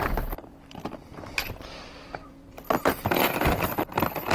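Metal chain rattling and clinking against a plastic storage tote as it is unwrapped from the lid. There is a quieter stretch with one sharp click, then a busy run of clinks from about three seconds in.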